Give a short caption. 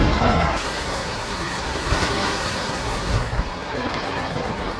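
Wind buffeting the microphone over small waves slapping and lapping in shallow, choppy water.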